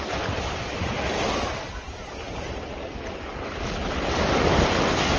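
Small waves breaking and washing up a sandy shore, the surge swelling twice and loudest about four and a half seconds in, with wind buffeting the microphone.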